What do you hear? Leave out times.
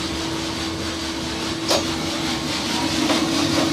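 Giesen drum coffee roaster running mid-roast: a steady hum of motor and airflow with one constant drone.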